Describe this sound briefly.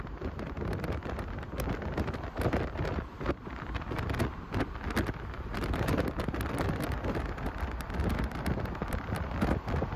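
Wind buffeting the microphone of a moving car in uneven gusts over a steady rush of road and engine noise.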